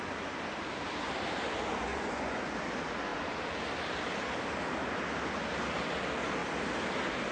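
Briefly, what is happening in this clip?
Steam locomotive C12 66, a C12-class tank engine, working steam as it pulls slowly away with its train, heavy exhaust from the chimney heard as a steady rushing noise with slow swells.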